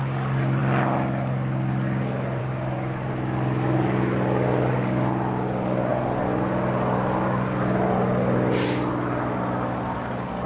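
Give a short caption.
P-51 Mustang's Merlin V12 engine at takeoff power.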